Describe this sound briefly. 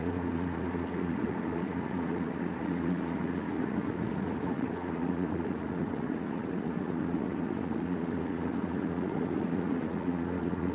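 Steady road and engine noise heard inside a car cruising on a highway.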